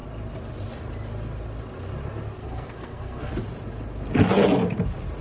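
Low, steady engine and tyre drone of a Nissan Pathfinder R51 driving slowly over soft sand, heard from inside the cabin. About four seconds in there is a louder burst lasting about half a second.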